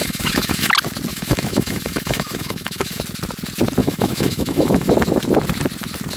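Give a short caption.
Mountain bike riding down a rough trail: tyres on loose stones and gravel, with frequent small clicks and rattles from the bike.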